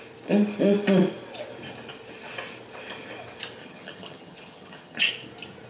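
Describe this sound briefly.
A woman chewing and sucking the meat off chicken wings: soft wet mouth clicks.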